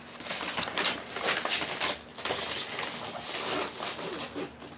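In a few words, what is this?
wrapping paper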